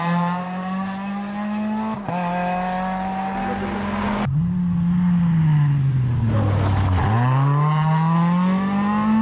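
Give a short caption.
Renault Twingo rally car engine revving hard through the gears: the pitch climbs, drops at each shift or lift, and climbs again, over and over.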